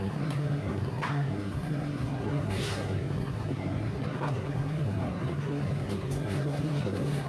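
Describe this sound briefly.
Indesit IDC8T3 condenser tumble dryer running: a steady low motor and drum hum with faint steady whining tones above it. Occasional light clicks and knocks come through.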